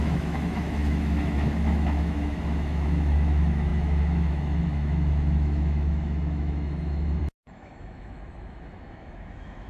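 A train at a station platform with its engine running: a steady low drone. It cuts off abruptly about seven seconds in, and a much quieter, fainter train and station background follows.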